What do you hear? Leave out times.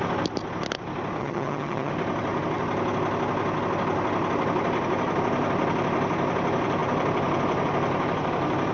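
Cummins C6TA turbocharged inline-six diesel of a 1995 Kenworth van truck idling steadily, heard from inside the cab.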